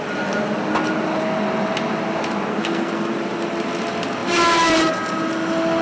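Heavy logging machinery running, a steady engine and hydraulic drone with a few sharp knocks and clanks. About four and a half seconds in, a louder rush of about half a second carries a few short falling whines.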